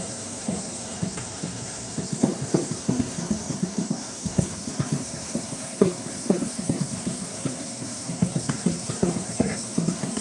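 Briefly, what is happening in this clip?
Hands raking and rubbing moist, crumbly buckwheat flour in a lacquered soba kneading bowl during the water-mixing stage.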